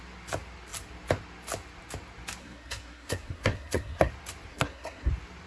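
Chef's knife chopping garlic cloves on a wooden cutting board: irregular knocks of the blade on the board, sparse at first, then faster and louder in the second half.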